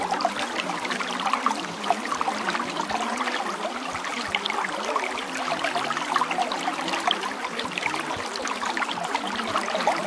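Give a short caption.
Running water trickling and babbling steadily, like a small stream, with many small splashy ticks.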